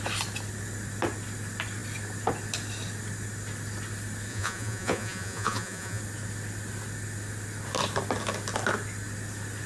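Light plastic clicks and taps as clear plastic bowls are handled and knocked against a plastic high-chair tray, scattered sparsely with a quick cluster of taps about three-quarters of the way through.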